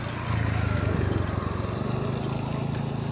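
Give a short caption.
Bicycle rattling and clicking over a rough dirt and gravel track.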